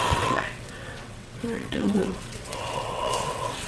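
A man breathing out slowly and steadily while a nipple piercing needle is pushed through, a controlled exhale to get through the pain, with a short voiced murmur about two seconds in and a second long exhale near the end.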